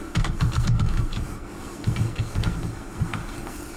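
Computer keyboard being typed on in irregular bursts of keystrokes, the busiest run about half a second to a second in and another around two to three seconds in.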